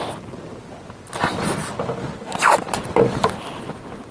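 Blue painter's tape being pulled off the roll: faint rustling of the tape being handled, then two quick rasping rips about two and a half and three seconds in, each dropping in pitch.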